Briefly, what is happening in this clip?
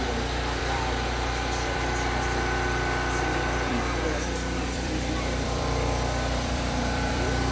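Predator 4375 portable gasoline generator running steadily under load.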